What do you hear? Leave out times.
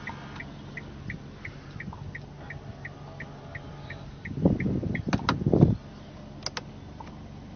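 A 2011 Kia Sportage idling, heard from inside the cabin.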